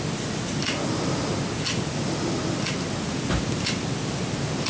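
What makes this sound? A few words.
clock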